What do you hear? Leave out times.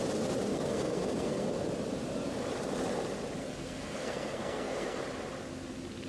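Small waves washing up and drawing back over a shingle beach of rounded pebbles.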